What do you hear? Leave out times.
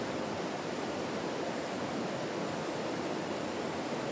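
Stream water flowing in a steady, unbroken rush, with no change in level.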